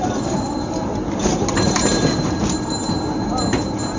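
Steady street background noise, with several short sharp clicks and taps from a fuchka vendor's steel spoons, plates and jars as he fills puris.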